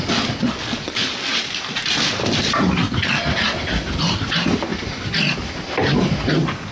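English setter puppies play-fighting, with a quick irregular run of short puppy vocal sounds and panting throughout.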